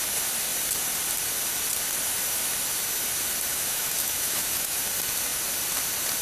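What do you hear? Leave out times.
A steady hiss throughout.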